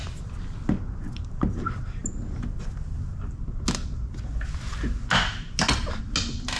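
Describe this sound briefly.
A hand squeegee working wet paint protection film onto a truck fender: scattered short taps, clicks and brief swiping strokes.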